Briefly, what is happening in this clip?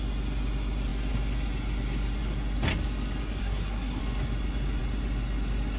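A steady low rumble under an even hiss.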